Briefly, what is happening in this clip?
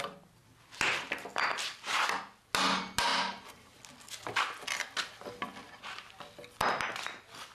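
A chisel paring curled shavings from a hackberry bow stave.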